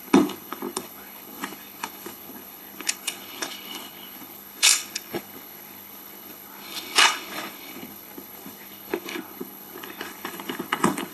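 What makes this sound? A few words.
hair straightener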